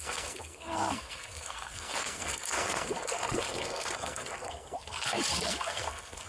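Splashing and sloshing in shallow muddy water as a fish thrashes and a hand grabs at it, in irregular bursts that are loudest near the end.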